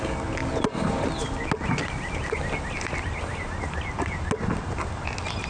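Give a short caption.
Basketball bouncing on an asphalt court.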